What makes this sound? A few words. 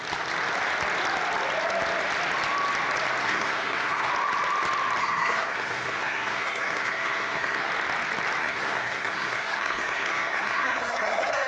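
applause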